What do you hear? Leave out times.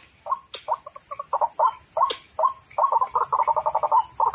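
A steady high cricket drone.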